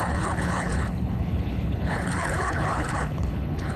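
Steady low rumble of wind and a flowing river current on the microphone, with bursts of faint wavering chatter above it.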